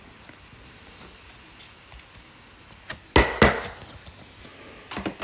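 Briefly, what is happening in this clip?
Sharp clicks and taps of hard plastic as a trading card in a rigid plastic toploader is handled and set into a clear plastic card stand on a table.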